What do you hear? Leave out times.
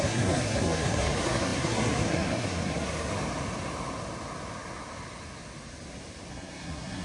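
Big ocean waves breaking and rushing up the beach in two swells.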